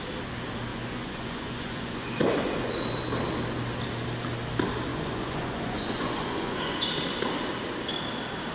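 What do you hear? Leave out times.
Tennis ball struck back and forth with racquets in a baseline rally on an indoor hard court.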